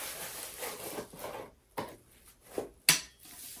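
Packaging rustling as a stainless steel tumbler is worked out of it, then three sharp clicks and knocks in the second half as the tumbler is handled.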